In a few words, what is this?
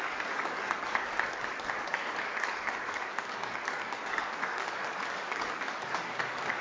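applause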